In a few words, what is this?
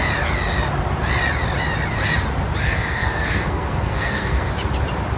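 bird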